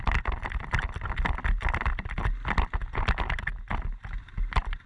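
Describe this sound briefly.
Quad bike (ATV) being ridden.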